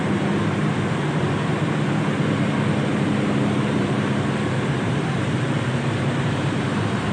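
Parked coach bus running at idle: a steady low engine hum under an even rush of air-conditioning noise.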